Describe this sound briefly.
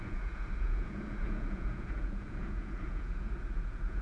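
Wind buffeting the microphone of a camera riding on a road bicycle, with a steady low road rumble and traffic passing alongside.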